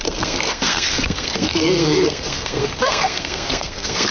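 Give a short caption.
Plastic wrap and foam packaging rustling and crinkling as a boxed table saw is unpacked by hand.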